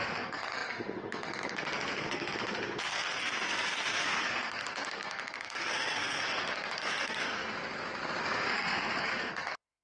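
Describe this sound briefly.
Sustained automatic gunfire from many weapons at once, the shots overlapping into a nonstop clatter: a heavy exchange of fire in a tribal armed clash.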